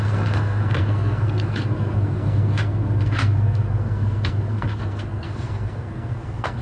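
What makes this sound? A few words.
plastic packaging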